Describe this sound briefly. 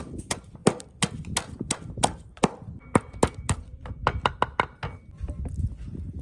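A knife chopping on a cutting board.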